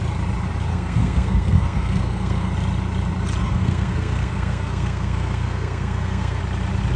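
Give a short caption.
Tractor engine running steadily under load with a low, even drone.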